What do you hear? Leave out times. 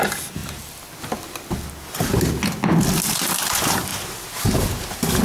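Footsteps crunching and scraping over broken brick, rubble and grit on a concrete floor in a narrow concrete passage, an irregular run of clicks and crackles that is denser at times.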